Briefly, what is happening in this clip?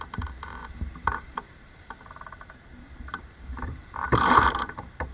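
Bike-mounted action camera jostled by the electric bike riding over the road.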